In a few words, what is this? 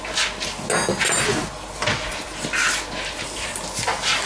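pepper mill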